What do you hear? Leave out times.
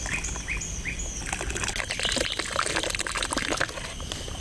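Metal ladles stirring thick mung bean porridge in a large metal pot, with irregular scraping and sloshing, over a steady high insect drone and a few quick runs of bird chirps.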